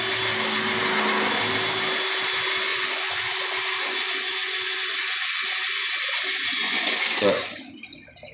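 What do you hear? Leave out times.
Cordless drill driving a screw into a wooden post, running without a break at a steady pitch with a high whine.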